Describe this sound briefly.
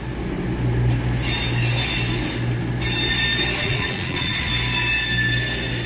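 Class 221 Super Voyager diesel multiple unit moving through the station with its engines droning low and steady.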